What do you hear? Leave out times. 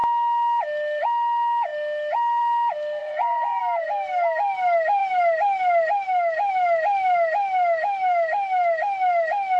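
Delhi Police car siren, first in a high-low two-tone pattern.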